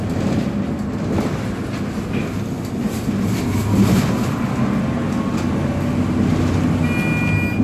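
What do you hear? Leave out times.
Optare Solo single-decker bus's diesel engine and drivetrain, heard from inside the passenger saloon.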